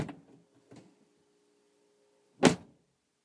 Opening-Closing Truck 2
auto, automobile, car, diesel, door, drive, driving, engine, ford, gas, gear, motor, open, race, race-car, racing, revving, start, truck, vehicle, vroom